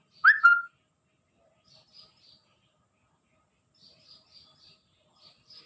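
Small birds chirping: short high notes in quick runs of three or four, coming every second or so. About half a second in, one much louder squeal rises in pitch and holds briefly.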